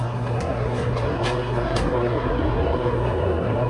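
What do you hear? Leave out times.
A steady low hum, with scattered light clicks of footsteps as someone walks.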